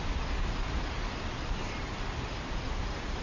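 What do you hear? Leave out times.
Wind outdoors: a steady hiss with irregular, gusty low buffeting on the microphone.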